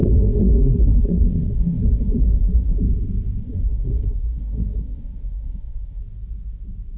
Visé, Belgium - Bridge cable, strange with a contact microphone
A bridge cable recorded with a contact microphone, during a small wind. The cable is so long that when moving, it produces this strange internal sound. Impossible to hear without a contact microphone when it's only a small wind, but last week when wind was strong, I detected the noise from the parking !